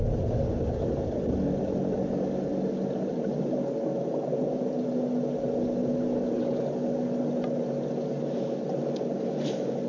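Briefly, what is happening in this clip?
Boat motor running with a steady hum.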